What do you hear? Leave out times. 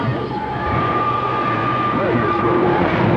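CB radio receiving on channel 6 (27.025 MHz) during skip: a jumble of distant voices talking over one another through static, none of them clear.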